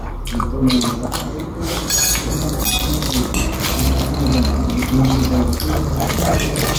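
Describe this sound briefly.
Metal fork clinking and scraping on a ceramic plate.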